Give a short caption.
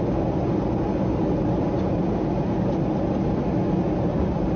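Steady roar inside a Boeing 777-300ER airliner cabin in flight, from engine noise and airflow over the fuselage, low and unchanging. A few faint clicks sound through it.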